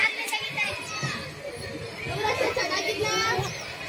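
Speech only: women's voices in a Kannada folk comedy dialogue, with several high voices overlapping in the second half.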